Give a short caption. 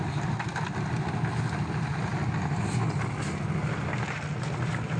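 Portable concrete mixer's small engine running steadily without a break, a constant low hum.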